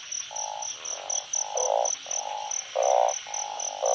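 A chorus of burrowing narrow-mouthed frogs (อึ่ง) calling from rain-flooded grass, in the breeding chorus that follows heavy rain: low buzzing croaks about half a second long, one after another at one or two a second. The loudest croak comes about three seconds in. Behind them runs a steady, fast, high-pitched pulsing.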